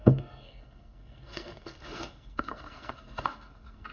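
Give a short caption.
Cardboard trading-card box and its contents being handled on a wooden desk.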